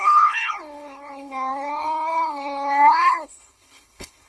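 A domestic cat yowling in one long, drawn-out call that wavers in pitch and breaks off about three and a half seconds in.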